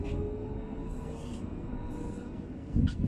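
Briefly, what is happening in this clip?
Alstom Citadis 302 tram running on its rails: a steady rumble of wheels on track with scattered sharp clicks.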